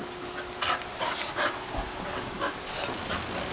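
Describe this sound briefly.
Dogs at rough play, one giving short vocal calls several times.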